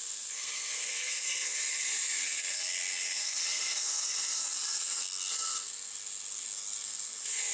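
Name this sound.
checkering tool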